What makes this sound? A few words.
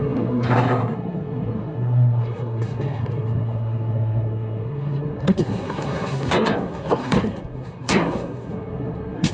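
dumpster lid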